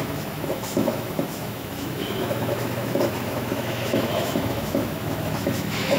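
Pen writing on a notebook page: faint, short scratching strokes as chemical structures are drawn.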